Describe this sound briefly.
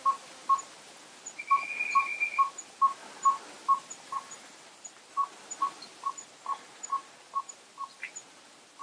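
Yellow-rumped tinkerbird calling.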